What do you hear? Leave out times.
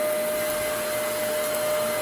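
Vacuum cleaner running over carpet, its motor giving a steady whine at one unchanging pitch over a constant rushing hiss.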